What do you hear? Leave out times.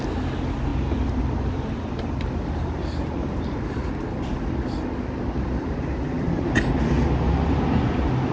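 Steady road traffic rumble.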